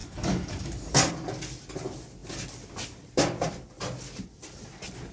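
Sheet-metal stove body being handled and set onto its base, giving a run of metal clanks and knocks; the loudest come about a second in and again about three and a half seconds in.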